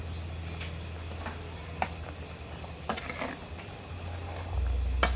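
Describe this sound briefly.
Metal ladle stirring a pot of boiling soup, knocking and scraping against the aluminium pot in scattered clinks.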